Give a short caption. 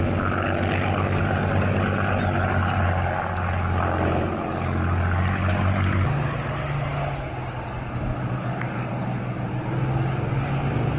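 Hawker biplanes' Rolls-Royce Kestrel V12 piston engines droning through a formation display pass.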